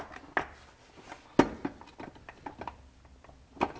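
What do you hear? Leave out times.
Metal knocks, clunks and clicks as an NV149 transfer case is lifted and fitted to the back of a transmission.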